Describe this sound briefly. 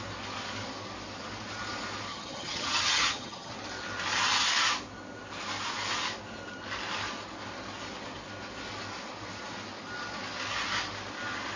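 Small hobby-grade electric drive and 3D-printed gearbox of a converted toy RC car whirring in a dozen or so short bursts of acceleration. It runs on hard plastic wheels over a laminate floor.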